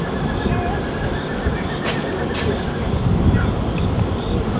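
Insects trilling: a steady high-pitched buzz with a lower, pulsing trill that stops about three seconds in, over faint background noise.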